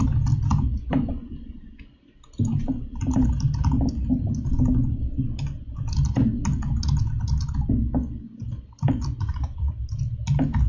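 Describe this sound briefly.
Typing on a computer keyboard: quick runs of key clicks in spurts, with brief pauses between them.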